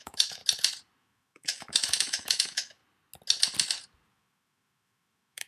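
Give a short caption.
Calmly Writer's simulated typewriter sound, one key click per typed character, in quick runs of clicks with short pauses between words.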